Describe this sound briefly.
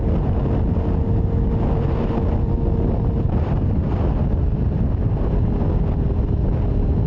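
1992 Honda CBR250RR's inline-four engine, fitted with a Musarri aftermarket exhaust, running at high revs at a steady cruise under heavy wind noise on the microphone.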